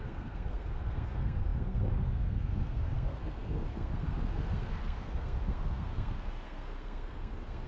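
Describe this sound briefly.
Jeep Gladiator driving slowly along a dirt track: a steady low rumble of engine and tyres, with wind buffeting the microphone.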